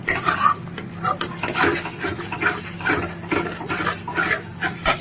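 Metal spatula stirring and scraping thick masala around a stainless steel kadai: irregular scrapes and clinks of metal on the pan, with one sharp clink about four and a half seconds in.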